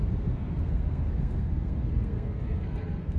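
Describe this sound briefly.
Steady road and engine rumble inside a car's cabin at highway speed, with short snatches of speech over it.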